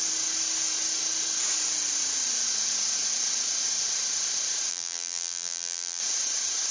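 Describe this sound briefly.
A steady high hiss.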